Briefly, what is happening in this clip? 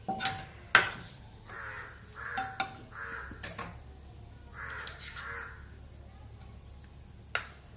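Wooden spatula scraping and knocking on a nonstick kadai as fried cashew and almond pieces are scooped out.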